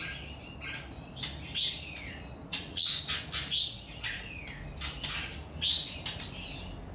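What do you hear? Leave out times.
Red-whiskered bulbul singing: a long run of quick chirping, warbling phrases with rising and falling notes, broken by a couple of brief pauses.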